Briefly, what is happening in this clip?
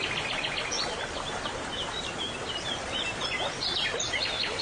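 Steady rushing noise of a flowing stream.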